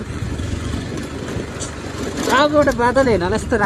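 Motorcycle engine running steadily under the rider on a rough dirt road, a low hum throughout, with a man's voice calling out over it from about halfway through.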